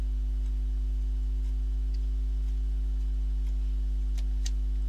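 Steady low electrical mains hum from the recording setup, with a few faint clicks: one about two seconds in and two more near the end.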